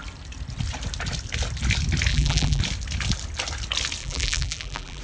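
Water trickling from a garden hose onto patio tiles, with irregular splashing as a golden retriever laps at the stream.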